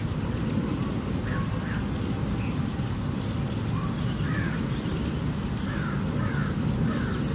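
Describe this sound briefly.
Hummingbirds at a nectar feeder.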